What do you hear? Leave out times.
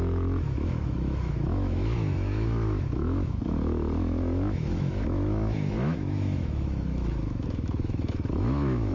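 Off-road racing motorcycle engine running hard as the bike is ridden.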